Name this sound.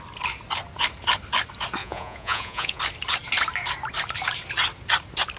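water splashing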